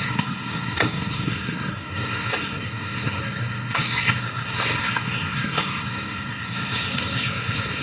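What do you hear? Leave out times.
A hand hoe chopping into wet, grassy soil.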